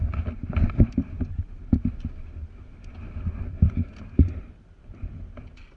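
Dirt bike engine idling with a low, steady rumble, overlaid by irregular knocks and thumps, the loudest between about a half and four and a half seconds in.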